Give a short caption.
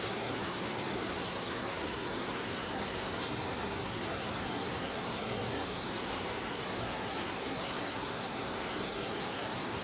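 Heavy rain pouring down in a steady, unbroken hiss, mixed with the rush of floodwater.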